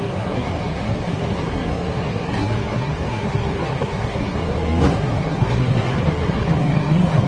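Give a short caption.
Cummins ISL9 inline-six diesel of a NABI 40-foot transit bus heard from inside the bus, running steadily.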